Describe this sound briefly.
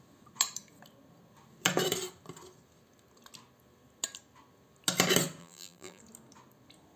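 Ladle knocking and scraping in a pressure cooker and clinking against a ceramic bowl as stew is served, about a dozen separate knocks and clinks, some ringing briefly.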